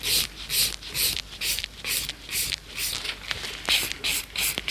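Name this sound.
nail file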